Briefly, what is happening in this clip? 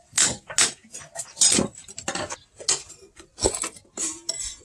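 Hammer striking a hot steel knife blank on an anvil.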